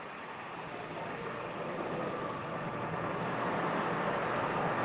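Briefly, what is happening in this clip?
Soundtrack of an immersive projection installation.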